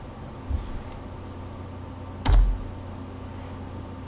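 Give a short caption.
Computer keyboard being typed on in short, sparse spurts, with three louder key strikes.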